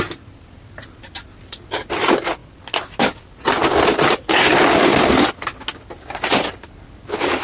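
Packing material from a mailed parcel being pulled open and handled: irregular rustling and tearing of paper, cardboard and plastic wrap, the longest and loudest stretch about halfway through, with shorter rustles before and after.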